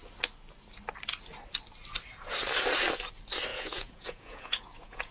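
Close-miked eating: a person biting and chewing meat off a braised goat leg, with many short wet mouth clicks and smacks and a longer noisy stretch a little past halfway.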